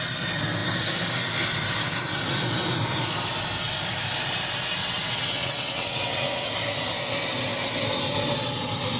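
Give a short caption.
Steady, loud rushing hiss of air from a cleaning hose working dust out of an induction motor's housing during overhaul.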